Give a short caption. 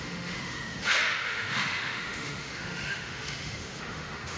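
Gym floor ambience.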